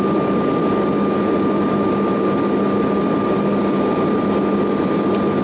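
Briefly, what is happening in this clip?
Steady in-cabin drone of a Bombardier CRJ900 airliner in flight on descent. The rear-mounted GE CF34 turbofans and the airflow make a constant rushing noise, with a steady low hum and a thin, higher whine held throughout.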